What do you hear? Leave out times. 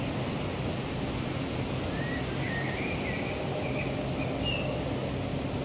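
Steady outdoor background noise in an open meadow.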